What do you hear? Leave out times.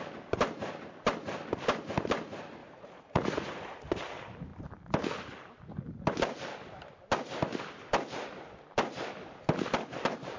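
Semi-automatic rifle fired in rapid strings of shots, several dozen in all, each shot with a short echo.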